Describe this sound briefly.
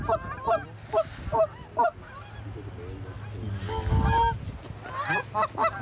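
A large flock of Canada geese honking, many calls overlapping without a break.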